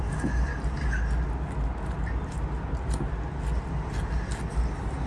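Wooden spoon stirring rice and toppings in a stainless steel bowl: soft scrapes and a few light taps, over a steady low rumble.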